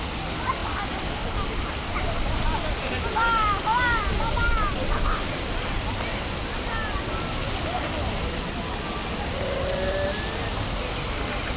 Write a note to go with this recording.
circling the fountain, a lot of visitors around it enjoying the evening in the park